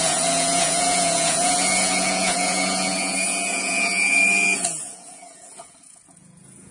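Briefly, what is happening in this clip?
Electric mixer grinder running, grinding grated coconut with a little water in its steel jar.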